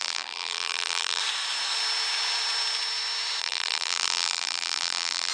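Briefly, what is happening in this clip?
A 3/8-inch electric drill spins a flexible abrasive bristle wheel, scrubbing the E-coat off small spots on a steel door-skin flange. The motor's whine sags in pitch and picks back up several times as the wheel is pressed in and eased off, over a steady scraping hiss.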